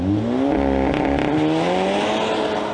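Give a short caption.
Four short clips in a row of high-performance SUV engines revving and accelerating hard, cut one after another. Each engine note rises and falls in pitch as it pulls away. They include a Mercedes-AMG GLC 63's V8 and a supercharged Jeep Grand Cherokee Trackhawk V8.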